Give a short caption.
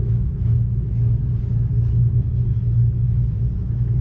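Steady low rumble of an Amtrak Cascades passenger train running along the line, heard from inside the passenger car.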